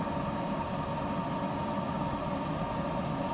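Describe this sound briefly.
Wood pellet smoker grill's fan running steadily just after switch-on in smoke mode, a constant hum with a thin steady whine over it. The fan blowing is the first check of the grill's initial firing, before the auger starts to turn.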